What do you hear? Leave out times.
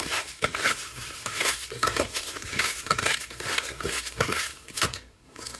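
Hands kneading, tearing and squeezing a thick brown foamy slime: a dense run of small crackling pops and squishes.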